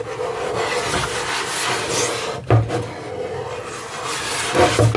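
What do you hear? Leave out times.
Scouring sponge scrubbed hard back and forth over an enamel-coated griddle plate in a soapy sink.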